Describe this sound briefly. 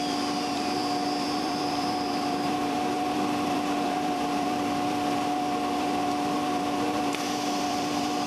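Twin-spindle CNC router running with its dust-extraction hoses drawing air.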